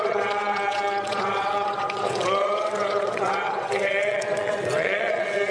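Devotional chanting sung in long, wavering held notes, each sliding up into its pitch, phrase after phrase with short breaks, accompanying the ritual bathing of the guru's padukas.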